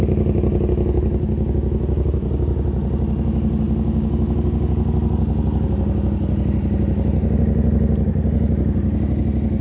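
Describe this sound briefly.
Yamaha MT-07's 689 cc parallel-twin engine idling through an SC Project S1 silencer with the dB killer removed, running loud and steady.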